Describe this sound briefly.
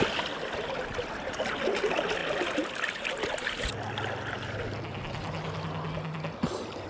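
River water splashing and sloshing as a freshly gutted salmon is rinsed by hand in the current, over the steady rush of the river.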